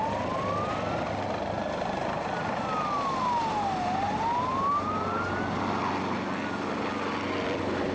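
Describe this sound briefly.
AgustaWestland AW139 twin-turbine helicopter hovering and manoeuvring low overhead, its rotor and turbine noise running steadily.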